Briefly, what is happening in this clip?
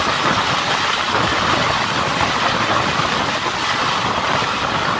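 Passenger train coach running along the track at speed, heard from its open window: a steady noise of wheels on rails and rushing air.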